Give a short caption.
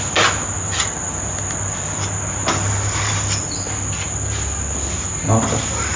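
A steady high-pitched insect trill, like a cricket's, runs throughout. Over it come a few short, sharp scrapes and taps from a metal scraper laying wall putty along a straight edge held against a door-frame bead.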